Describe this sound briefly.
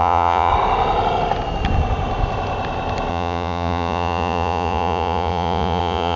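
Radio-controlled scale model dump trucks and wheel loader at work: a whining drone that rises and falls with the throttle.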